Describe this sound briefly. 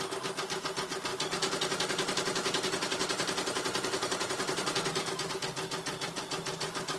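CNY E900 embroidery machine stitching: a fast, even clatter of needle strokes over a steady hum.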